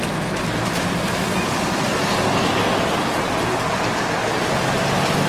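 Steady city street noise: a low hum of traffic with an even hiss, the kind heard from a wet downtown street.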